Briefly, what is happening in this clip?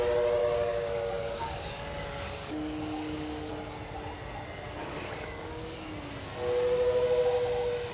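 A ParkZone P-51 Mustang electric RC model plane flying passes, its motor and propeller making a howling whistle whose pitch slides up and down as it dives, turns and climbs.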